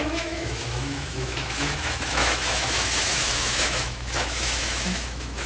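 White plastic takeout bags rustling and crinkling as they are handled. The crinkling is thickest in the middle, with a sharp rustle near the end.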